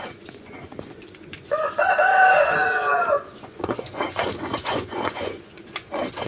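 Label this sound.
rooster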